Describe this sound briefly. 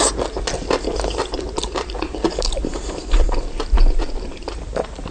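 A person chewing a mouthful of a Subway sub close to the microphone, with irregular crunches and mouth clicks.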